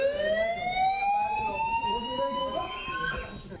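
Building evacuation alarm sounding a single slow whoop: one tone sweeping steadily upward for about three and a half seconds, then cutting off. It is the signal to leave the building.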